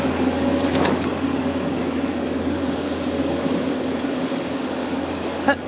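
Steady low engine drone of a heavy vehicle running nearby, with two faint knocks, one about half a second in and one near the end.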